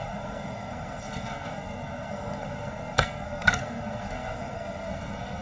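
Two sharp computer-mouse clicks about half a second apart, over a steady faint hiss of the recording.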